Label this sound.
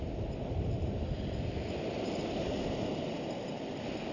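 surf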